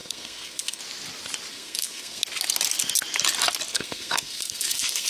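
Footsteps crunching in snow: irregular crisp crackling that gets denser about one and a half seconds in, with one duller step about four seconds in.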